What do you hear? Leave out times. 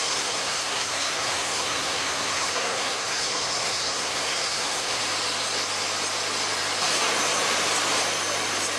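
Rotary bottle unscrambler running: a steady machine hum under a continuous noisy rattle of small plastic bottles tumbling in the bowl and sliding along the outfeed rails.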